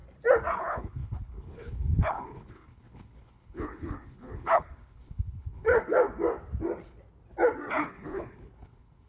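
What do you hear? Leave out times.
Neapolitan mastiff puppy barking in repeated bursts, a few short barks at a time with pauses between: alarm barking at a figure it does not recognise and takes for a stranger.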